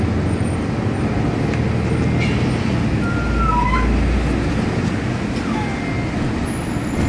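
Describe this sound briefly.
Cabin noise of a Solaris Urbino 18 articulated city bus under way: a steady engine and road rumble.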